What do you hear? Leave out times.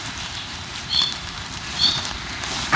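Holset HX40 turbocharger's compressor wheel being turned by hand.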